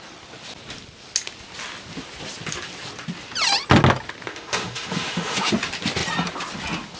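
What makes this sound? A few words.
door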